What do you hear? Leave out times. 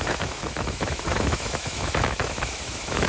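Severe thunderstorm wind of about 70 mph gusting hard and buffeting the microphone. The loudness surges and eases with the gusts.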